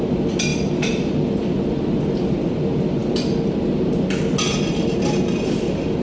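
Spoons and forks clinking against plates and a stainless steel bowl during a meal, a handful of short sharp clinks over a steady low hum.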